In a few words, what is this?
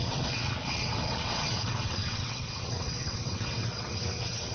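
insects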